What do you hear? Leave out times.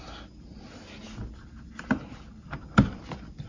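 A few sharp plastic clicks and knocks as a rear mud flap is handled and pressed into place against a Tesla Model 3's wheel arch.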